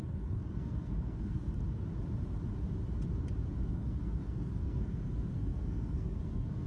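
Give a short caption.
Steady low rumble of a jet airliner cabin on approach, the engines and airflow heard from a window seat.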